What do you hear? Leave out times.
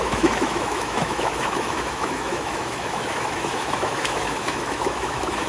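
Shallow stream running over rocks, a steady rush of water, with a few faint clicks here and there.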